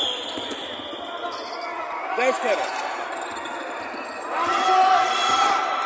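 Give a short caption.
Basketball game sounds in a large hall: a ball bouncing on the hardwood court with sharp knocks throughout, over players' voices calling out.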